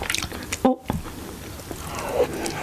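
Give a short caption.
Close-miked chewing and wet mouth sounds of eating soft chicken curry and rice, irregular and continuous, broken by a few brief silent cuts.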